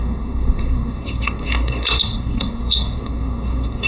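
Small plastic clicks and taps as a car clock's circuit board and display are pressed and seated into their black plastic housing, with two sharper clicks about two and three seconds in.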